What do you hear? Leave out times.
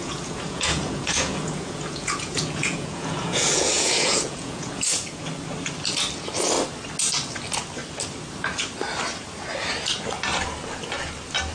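Eating ramen from a frying pan: wooden chopsticks and a wooden spoon clicking and scraping against the pan.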